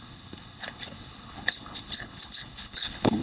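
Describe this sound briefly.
Scissors snipping the fabric-covered tail of upholstery welt cording.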